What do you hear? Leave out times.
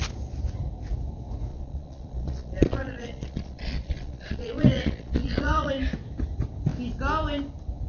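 Low rumble of wind on the microphone, with scattered sharp knocks and steps on grass.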